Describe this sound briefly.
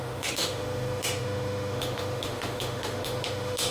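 Metal taps on tap shoes striking a hard floor.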